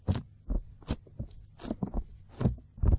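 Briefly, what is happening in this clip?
Hands patting the silicone ears of a binaural dummy-ear microphone in a steady rhythm.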